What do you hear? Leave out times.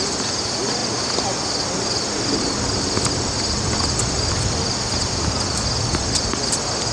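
Insect chorus from the surrounding woods: a steady, high, rapidly pulsing trill throughout.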